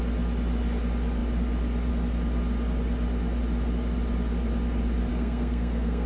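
Steady low hum with an even hiss behind it, unchanging throughout: background room noise of the kind a fan or air conditioner makes. No distinct handling clicks stand out.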